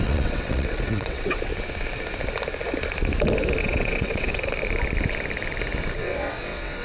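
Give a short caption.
Dolphins whistling underwater.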